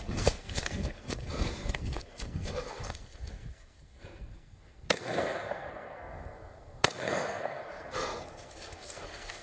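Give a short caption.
AR-15 rifle in .223/5.56 firing.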